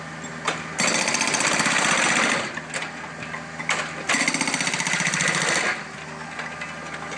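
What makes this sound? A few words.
hydraulic breaker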